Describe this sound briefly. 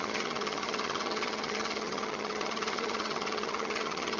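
8mm film projector running: a steady, fast mechanical clatter over a constant low tone.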